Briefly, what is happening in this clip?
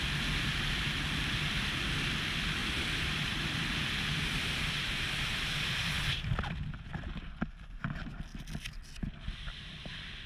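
Loud, steady rush of wind buffeting the camera's microphone during a wingsuit flight.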